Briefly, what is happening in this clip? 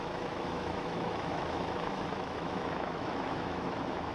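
Airbus H135 P3 helicopter with twin Pratt & Whitney PW206B3 turboshafts climbing away after take-off.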